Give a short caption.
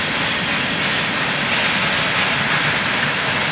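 Covered hopper cars of a Union Pacific freight train rolling past on steel rails.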